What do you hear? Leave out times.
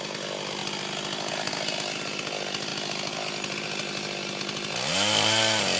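Chainsaw cutting into the trunk of a large Douglas fir.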